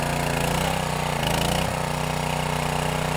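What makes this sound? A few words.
tree cutter engine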